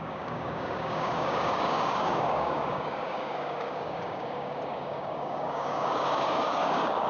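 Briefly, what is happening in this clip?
Cars passing close by at highway speed, each one a swell of tyre and wind noise that rises and fades.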